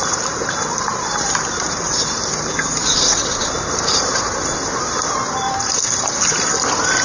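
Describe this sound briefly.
Coconut milk poured from a steel bowl over chopped tender jackfruit in a clay pot, a soft trickle and dribble.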